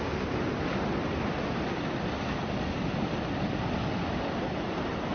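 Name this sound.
surf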